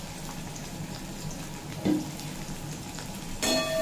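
Sliced onions sizzling steadily in hot mustard oil in a metal kadai. Near the end a metal spatula strikes and scrapes the pan with a ringing clang as stirring begins.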